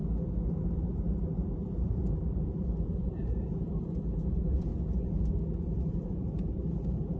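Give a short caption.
Cabin noise of an Airbus A320 taxiing, engines at idle.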